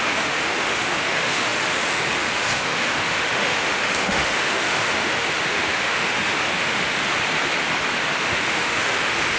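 Steady rushing of a flowing river, with one brief faint knock about four seconds in.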